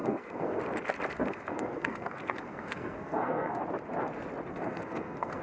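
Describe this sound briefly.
Mountain bike rattling and clattering over a rocky dirt trail, picked up on a bike-mounted action camera: a constant jolting rattle with many small knocks from the tyres and frame hitting stones.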